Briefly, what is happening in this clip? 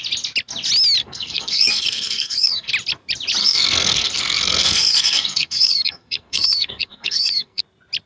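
Bird-lure recording mixing the calls of several small songbirds (prenjak, ciblek, sirtu and sogok ontong): rapid, high, repeated chirps in dense, loud runs broken by short gaps.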